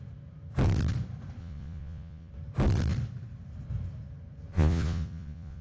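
Oto Melara 127/64 Lightweight naval gun on a FREMM frigate firing three rounds, one about every two seconds, each a sharp blast with a short rolling tail, over a steady low rumble.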